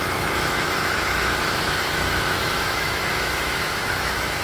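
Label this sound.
kiddie train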